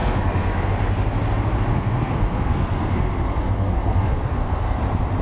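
Kawasaki ER-5 parallel-twin motorcycle engine running steadily at low revs as the bike rolls slowly in queueing traffic, heard from the rider's position with steady road and traffic noise around it.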